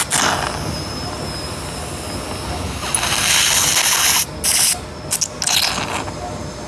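Surgical suction cannula drawing clotted blood out of an acute subdural hematoma, with hissing, slurping suction in bursts. There is a short burst at the start, a longer steady one in the middle, then several quick gulps.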